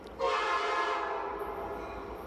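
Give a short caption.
CN freight train led by SD70I 5625 and C40-8M 2418 sounding its air horn as it approaches: a long blast that starts suddenly and fades away.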